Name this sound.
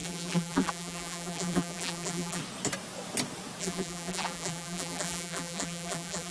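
clicks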